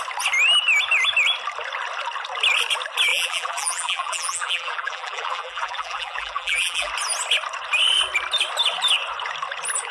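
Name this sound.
thrush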